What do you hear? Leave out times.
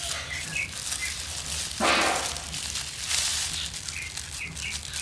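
Small birds chirping and calling, with short repeated chirps and a few gliding whistles.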